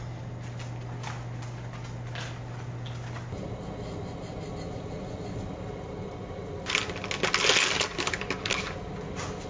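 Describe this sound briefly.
Kitchen handling sounds.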